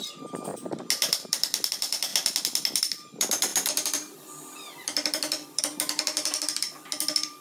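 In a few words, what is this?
mallet and chisel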